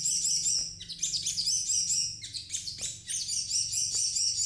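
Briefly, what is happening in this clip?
Caged sogon (sogok ontong) bird singing in fast, high, chattering trills, phrase after phrase with only short breaks: the lively non-stop singing that keepers call gacor.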